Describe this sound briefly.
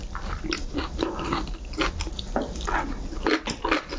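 Close-miked eating sounds: wet chewing and smacking of beef short-rib meat, with slurps of doenjang stew broth taken by the spoonful.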